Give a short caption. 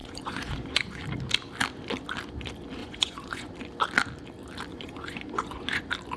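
Close-up eating sounds of sauce-coated fried chicken drumsticks: irregular biting, crunching of the fried coating and chewing, with many small crackles and smacks. A faint steady hum runs underneath.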